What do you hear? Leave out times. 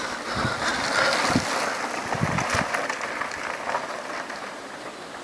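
Mountain bike passing close on a dirt-and-gravel trail, its tyres crunching.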